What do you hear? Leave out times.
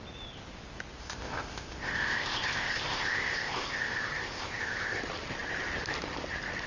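Spinning fishing reel being cranked to retrieve the line.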